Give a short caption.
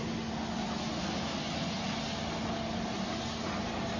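Concrete mixer pump running: a steady machine drone with a few constant tones.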